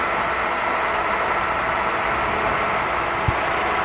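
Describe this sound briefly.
Milling machine running in low gear at about 300 RPM while a center drill cuts into a steel hammer-head blank.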